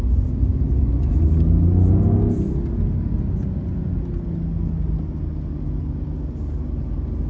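BMW i8 accelerating, heard from inside the cabin: a low rumble with an engine note that rises for about two and a half seconds, then settles to a steady cruise.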